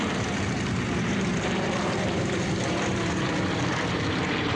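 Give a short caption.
Piston-engine propeller aircraft flying overhead. First comes the steady drone of a twin-engine B-25 Mitchell bomber.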